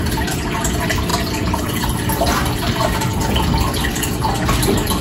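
Aquarium water bubbling and trickling faintly: many small, irregular drip-like plinks from the tank's rising air bubbles and moving water, over a steady low hum.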